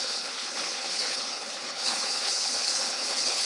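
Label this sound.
airbrush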